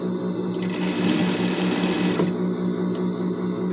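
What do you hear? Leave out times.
Industrial lockstitch sewing machine sewing denim, its motor humming steadily throughout.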